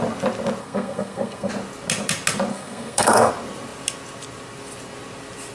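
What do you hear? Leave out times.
Small clicks and taps of an airsoft rifle's receiver and parts being handled on a wooden workbench, as a pin is worked into a tight fit.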